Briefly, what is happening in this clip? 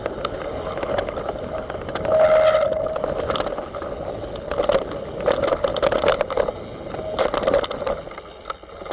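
Mountain bike riding fast down a rough dirt trail, heard from a camera mounted on the handlebars.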